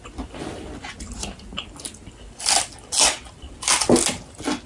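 Close-miked eating: chewing with about four crisp, loud crunches in the second half, the sound of biting into and chewing crunchy food.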